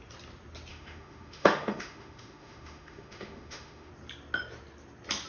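Spoons and chopsticks clinking against bowls while eating, a few sharp clinks, the loudest about one and a half seconds in and another near the end that rings on briefly.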